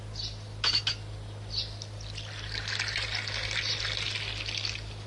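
Coffee poured from a porcelain coffee pot into a china cup: a stream of liquid running for about two and a half seconds, starting a little before halfway through. A few short clicks come before the pour.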